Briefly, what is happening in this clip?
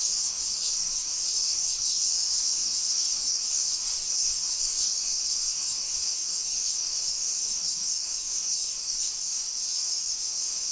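Insects droning in a steady, unbroken high-pitched buzz.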